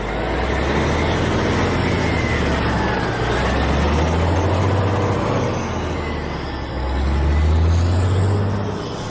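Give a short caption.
Heavy truck engine sound revving in low, rising surges.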